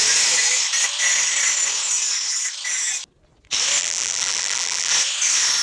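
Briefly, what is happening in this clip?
Angle grinder with a thin cutting disc running against rusty steel, a steady high-pitched grinding as it cuts into the knife blank.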